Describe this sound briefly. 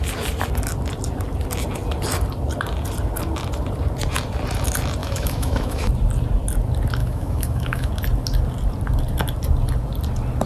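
Norwich terrier chewing a bully stick, a dried beef chew.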